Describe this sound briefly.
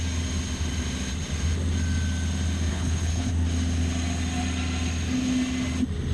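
Grizzly G0513 17-inch bandsaw running and ripping through a wet mesquite log: a loud, steady hum and high whine of the blade in the cut.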